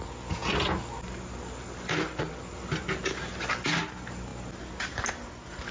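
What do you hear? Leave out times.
Scattered sharp knocks and clatters of handling.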